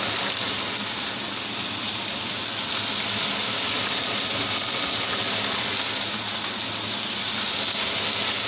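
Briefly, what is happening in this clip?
Merguez sausages sizzling in melted butter in a frying pan as they are laid in: a steady hiss with light crackles.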